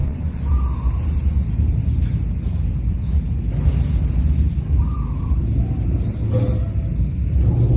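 Crickets trilling steadily at a high pitch over a constant low rumble.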